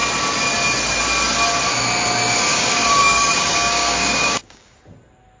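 Motor-driven floor-refinishing machine running loud and steady: a rushing noise with a few steady whining tones on top. It cuts off abruptly near the end, leaving faint room tone.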